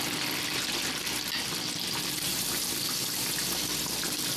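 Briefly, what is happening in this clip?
Tofu slices deep-frying in hot peanut and vegetable oil in a cast-iron skillet: a steady sizzle with fine crackling from the bubbling oil.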